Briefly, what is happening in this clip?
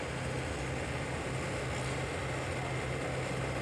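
Farm tractor engines running steadily as a tractor tows the weighted pulling sled back up the track, the sound slowly growing louder as it comes closer.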